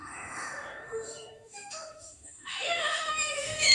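A rooster crowing, starting about two-thirds of the way in after a quiet stretch.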